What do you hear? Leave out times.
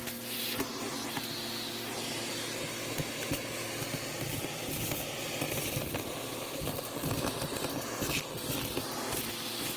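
Vacuum cleaner running with a crevice tool, its motor a steady hum. Over it is a constant crunchy crackle and rattle of grit and small debris being sucked up the nozzle.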